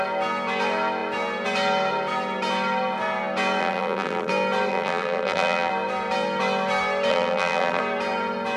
The church bells at the Mother Gods Procession day.
Clervaux, Prozessionsglocken
Die Kirchenglocken am Tag der Muttergottesprozession. Aufgenommen von Pierre Obertin im Mai 2011.
Clervaux, procession de cloches
Les cloches de l’église le jour de la procession de la Vierge. Enregistré par Pierre Obertin en mai 2011.
Project - Klangraum Our - topographic field recordings, sound objects and social ambiences